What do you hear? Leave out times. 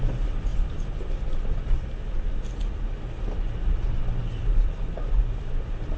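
Jeep Wrangler driving over a rough gravel and rock track, heard from inside the cab: the engine running low under heavy tyre and road noise, with a few sharp knocks from the uneven surface.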